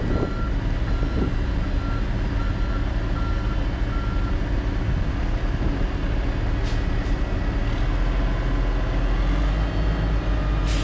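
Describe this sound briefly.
Kenworth tandem dump truck's Cat diesel engine running steadily as the truck backs up.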